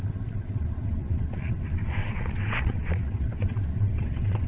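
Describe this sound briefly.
Car running, heard from inside its cabin: a steady low rumble throughout.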